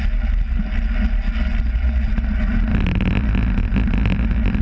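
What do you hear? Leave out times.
Wind rushing over a GoPro camera on a track bicycle riding at speed, a steady low rumble mixed with the hum of tyres on a concrete velodrome track.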